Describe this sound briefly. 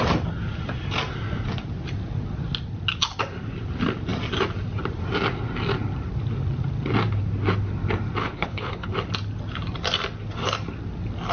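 Crisp tortilla chips being bitten and chewed close to the microphone.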